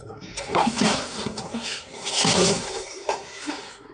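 Kangaroo-hide lace being drawn through the blade of a vise-mounted lace cutter, a rough scraping rub as the strip is trimmed to width. There are brief voice sounds about a second in and just past the middle.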